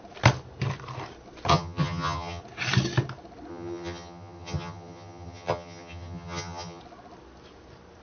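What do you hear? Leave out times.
Slime being pulled from a plastic cup and kneaded by hand: irregular sticky squelches, small pops and clicks as it stretches, tears and folds.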